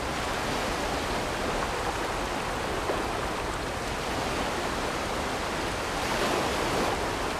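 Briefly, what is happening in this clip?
River water rushing steadily around a whitewater raft, an even hiss that swells briefly now and then.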